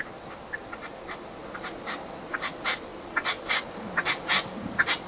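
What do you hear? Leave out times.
Red-legged partridge calling: a run of short, harsh notes that start sparse and faint.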